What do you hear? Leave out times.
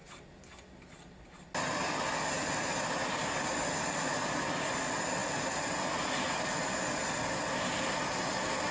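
A hand file rasping in short strokes on a small brass piece.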